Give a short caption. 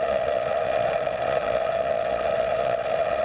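Motorcycle engine running steadily at cruising speed, its hum drifting slightly in pitch, over steady tyre and wind noise from riding a gravel road.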